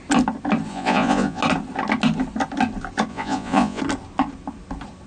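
Long-shaft screwdriver turning a case screw down in a deep recess of the Macintosh SE's plastic case: a run of quick, irregular sharp clicks that stops shortly before the end.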